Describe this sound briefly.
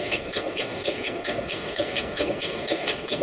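Stuart Twin Victoria model twin-cylinder mill engine running on compressed air: a quick, steady, even rhythm of sharp hissing exhaust puffs. The beats are evenly spaced, the sign of valve timing that has been correctly set.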